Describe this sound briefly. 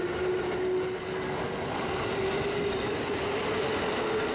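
Six-car Kintetsu electric train (1400 and 2410 series cars) pulling out of the station and accelerating past, wheels running on the rails with a motor whine that rises slowly in pitch as it gathers speed.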